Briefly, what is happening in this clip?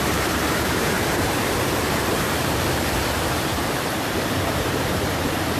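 Surf washing onto a sandy beach as a steady, even rush, with wind buffeting the microphone in low rumbles.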